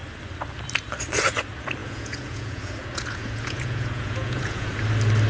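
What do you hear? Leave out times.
Close-up eating sounds: fingers pulling apart a whole pomfret in curry on a plate, with scattered small wet clicks and smacks and some chewing.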